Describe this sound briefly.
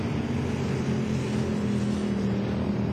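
Several dirt-track stock car engines running hard in a heat race, a loud steady drone of engines.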